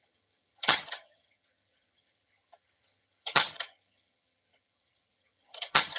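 A custom-built L85A2-style 4.5 mm CO2 BB rifle firing four single shots, a second or two apart at irregular intervals. Each shot is a sharp pop followed a fraction of a second later by a fainter knock.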